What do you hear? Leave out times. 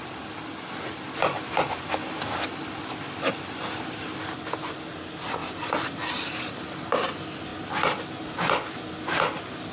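A frying pan sizzles briefly.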